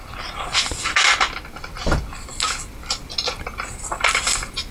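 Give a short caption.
Hammer tapping a drift punch to drive a retaining pin out of an old four-jaw lathe chuck: a quick run of about six sharp metallic taps with a ringing note, between scrapes and clinks of steel parts being handled.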